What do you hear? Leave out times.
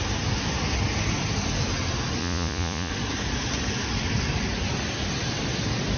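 Steady city street noise: a low vehicle rumble under an even hiss, holding level throughout.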